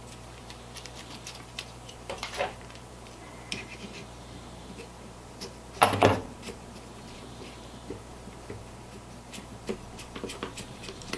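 Small clicks and scrapes of plastic and metal camera accessories being handled and fitted together on a DJI Osmo gimbal, with one louder knock about five and a half seconds in and a run of quick clicks near the end. A steady low hum runs underneath.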